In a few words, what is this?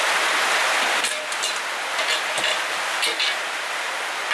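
metal parts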